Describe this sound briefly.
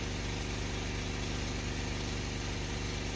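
Engine-driven transfer pump running steadily while pumping ballast fluid into a tractor tire, its tone shifting a few times along the way.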